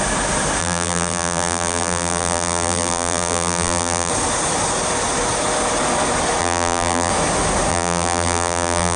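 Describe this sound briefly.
Class 166 Turbo diesel multiple unit running into the platform and passing close by, with a steady rumble of its underfloor diesel engines and wheels.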